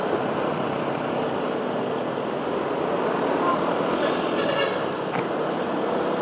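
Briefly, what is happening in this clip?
Motor vehicle running steadily on the road: continuous engine and road noise with no pauses.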